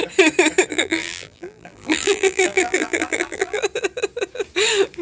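A woman laughing, giggling in quick repeated bursts, with a short pause about two seconds in.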